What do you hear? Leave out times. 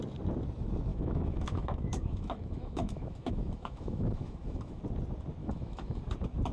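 A freshly landed ladyfish flopping on a wooden pier deck.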